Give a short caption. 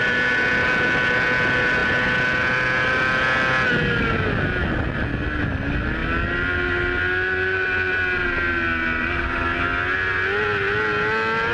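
A supersport racing motorcycle's engine runs hard at high revs.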